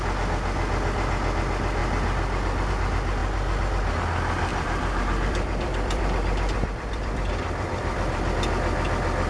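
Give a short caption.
Case 1070 tractor's six-cylinder diesel engine running steadily, heard from inside the cab.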